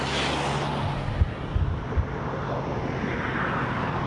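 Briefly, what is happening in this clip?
Road traffic passing on a two-lane road.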